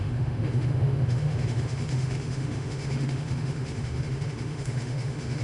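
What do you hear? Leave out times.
Black felt-tip marker scratching faintly on paper as dark shapes are filled in, over a low steady hum.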